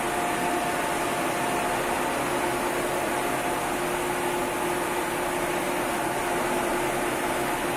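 Steady, loud engine-room machinery noise in a ship's engine room: an even drone with a faint, constant whine in it and no change throughout.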